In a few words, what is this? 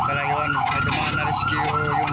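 siren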